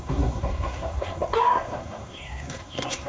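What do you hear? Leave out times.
Chickens clucking now and then.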